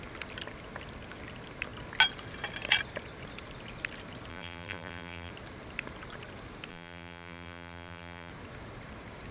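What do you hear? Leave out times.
Ceramic pet drinking fountain running: a steady trickle of water spilling from the spout of its top cup into the bowl below. Scattered brief sharp sounds stand out over it.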